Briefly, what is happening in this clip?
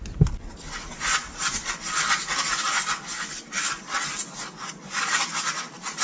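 A plastic 2x2 speed cube turned rapidly by hand.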